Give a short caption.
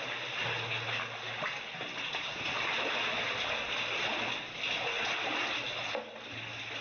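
Water running and splashing in a cave streamway, a steady rush with irregular splashes and falling drips.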